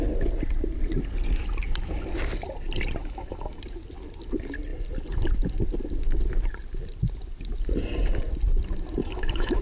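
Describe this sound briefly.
Muffled water sloshing and gurgling around a camera held at the surface and dipping under it, with a low rumble and irregular knocks as water and handling bump the housing.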